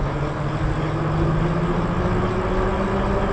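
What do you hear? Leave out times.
Lyric Graffiti e-bike's electric motor whining under way, its pitch rising slowly as the bike gathers speed, over steady road and wind noise.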